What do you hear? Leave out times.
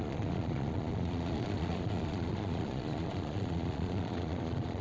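Heavy rain beating on a car's windshield and roof, heard from inside the cabin as a steady, dense hiss, mixed with the car's running noise.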